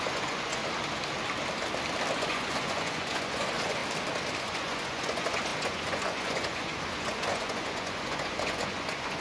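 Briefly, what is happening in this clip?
Hailstorm: hailstones and rain pelting down on the street, cars and balcony, a dense steady clatter of countless small impacts that eases a little over time.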